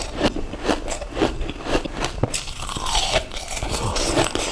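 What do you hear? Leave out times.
Close-miked biting and chewing of a crystalline chunk of purple ice: a dense, continuous run of crisp crunches and crackles.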